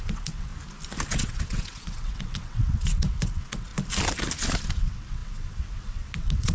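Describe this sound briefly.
A tit pecking at food on a wooden feeder tray: a run of irregular sharp taps, over a low, uneven rumble.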